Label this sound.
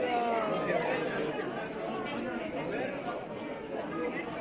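crowd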